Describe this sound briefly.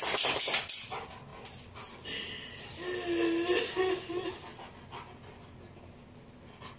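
A crying boy and a large black dog pressed against him.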